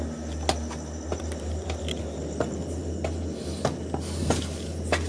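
Footsteps climbing concrete stairs, one step about every two-thirds of a second, over a steady low hum.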